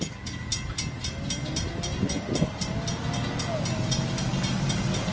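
Railroad crossing bell ringing rapidly, about five strokes a second, as the crossing gates rise once the train has cleared. Under it, the low rumble of idling cars and trucks waiting at the crossing.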